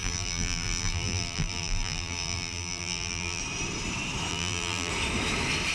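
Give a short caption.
F/A-18 jet engines whining steadily at idle.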